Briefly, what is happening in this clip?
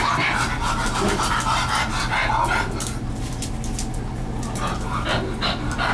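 Dogs panting in quick short breaths, with light clicks and scuffles as they move about on a hard tile floor.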